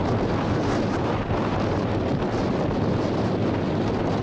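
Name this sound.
wind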